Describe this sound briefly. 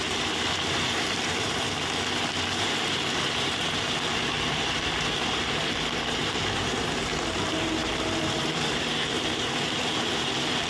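Fenugreek leaves sizzling in hot mustard oil in a nonstick pan as they are stirred with a spatula, their water cooking off.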